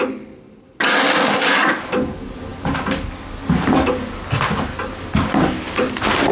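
Scraping and rubbing noise with several sharp knocks scattered through it, starting after about a second of silence.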